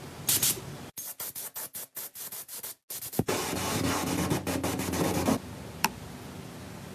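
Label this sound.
spray gun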